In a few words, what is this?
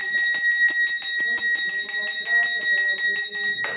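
hand bell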